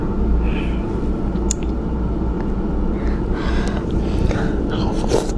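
Close-miked biting and chewing of spicy boneless chicken feet: soft wet mouth sounds and a few small clicks over a steady low hum.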